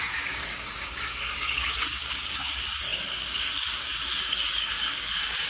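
Espresso machine steam wand hissing and gurgling as it steams chocolate milk in a stainless steel pitcher. From about one and a half seconds in, the hiss turns choppy and sputtering.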